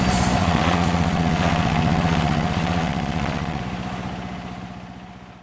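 An engine idling with a steady, rapidly pulsing low hum, fading out to silence by the end.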